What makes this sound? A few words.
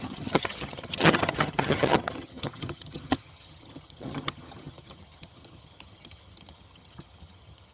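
footsteps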